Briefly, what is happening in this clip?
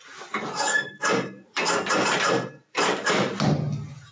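Shower water running in a small tiled bathroom.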